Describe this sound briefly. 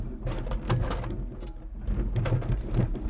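Timber truck's loader crane handling birch logs: the engine runs steadily under a held tone while the logs knock and clatter against each other.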